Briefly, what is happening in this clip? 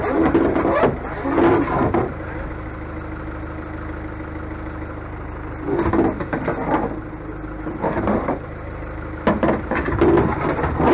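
A vehicle engine idling steadily.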